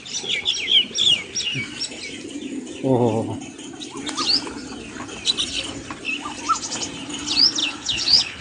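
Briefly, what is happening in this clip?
A flock of small birds chirping and tweeting in quick, repeated notes.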